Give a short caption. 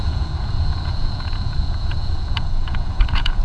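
Motorcycle on the move, heard from its on-board camera: a steady low rumble of engine and wind on the microphone, with a thin steady high whine. Short knocks and rattles come through now and then.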